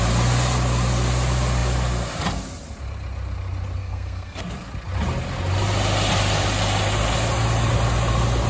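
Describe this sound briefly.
JCB 3DX backhoe loader's diesel engine running, its revs rising and falling as the loader works crushed stone.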